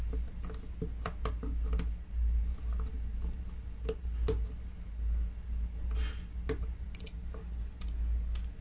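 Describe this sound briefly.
Flush side cutters snipping the excess component leads off a freshly soldered circuit board: a string of short, irregular clicks over a steady low hum.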